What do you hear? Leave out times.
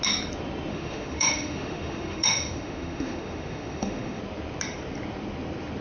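A metal fork stirring a dry flour-and-cornflour mix in a cut-glass bowl, clinking against the glass with bright ringing ticks.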